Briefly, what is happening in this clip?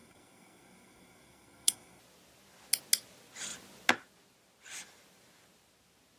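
Computer mouse clicking at irregular intervals: about a dozen short, sharp clicks, several in quick pairs, with a few softer scuffs between them.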